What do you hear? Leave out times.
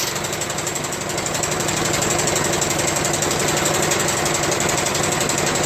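Craftsman 24-inch snow thrower's small four-stroke engine running steadily at full throttle with an even, rapid beat. It has just started on its freshly replaced carburetor.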